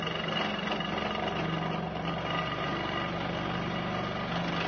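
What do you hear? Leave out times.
Hydraulic breaker on a Doosan excavator hammering rock in a steady rapid chatter, over the excavator's diesel engine.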